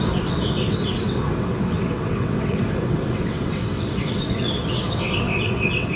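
Birds chirping faintly in the background, then, near the end, one sharp crack of a Hammerli 850 (Umarex 850 M2) .22 CO2 rifle firing a pellet.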